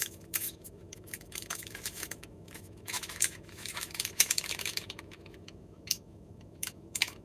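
Kit Kat Mini's metallised plastic wrapper crinkling and crackling as it is torn open and peeled off the bar, with a dense run of crinkling in the middle and a few last sharp crackles near the end.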